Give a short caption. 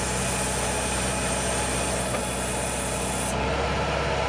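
Bobcat 863 skid steer's four-cylinder turbo diesel engine running steadily, its low pitch shifting slightly a few times.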